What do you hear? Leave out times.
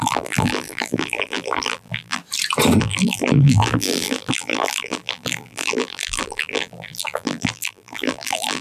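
Close-miked wet chewing, lip-smacking and squelching as a person bites into and chews gelatinous braised ox feet: a dense run of sticky mouth clicks with brief pauses between bites.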